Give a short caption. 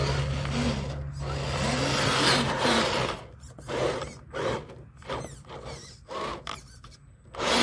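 Redcat Gen8 RC crawler's electric motor and geared drivetrain whining under throttle as its tyres dig and spin through loose dirt. The sound is continuous for most of the time.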